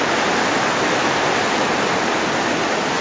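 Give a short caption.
Steady rushing wash of sea waves.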